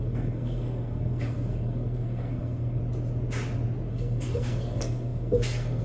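Steady low hum of a quiet room with a few soft clicks and light knocks in the second half, one sharper knock near the end.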